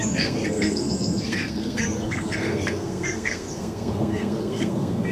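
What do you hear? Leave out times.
Eurasian magpies squabbling at their nest, giving harsh, rapidly repeated rattling chatter calls over and over, over a steady low background noise.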